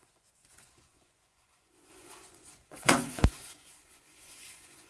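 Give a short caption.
Scattered knocks and clatter of things being handled on a workbench, with the rustle of a paper towel as hands are wiped.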